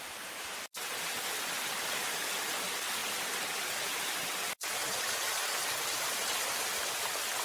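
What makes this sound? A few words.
stream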